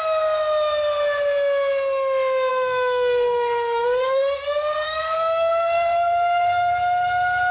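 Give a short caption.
Federal Signal 2001-SRNB rotating warning siren sounding a wavering attack signal.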